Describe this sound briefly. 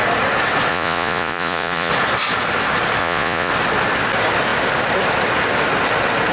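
Heavy diesel truck and transport equipment running steadily, with voices in the background.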